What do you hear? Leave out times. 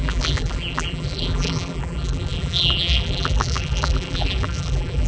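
A baby monkey eating.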